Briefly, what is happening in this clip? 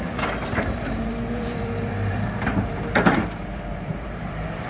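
Caterpillar hydraulic excavator's diesel engine running steadily as it digs and swings, with a higher tone that comes and goes as the arm works. Sharp clanks of the bucket on soil and stones sound several times.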